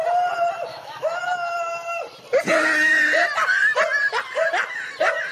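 High-pitched shrieking cries: two long held cries, then from about halfway a fast run of short cries, each rising in pitch.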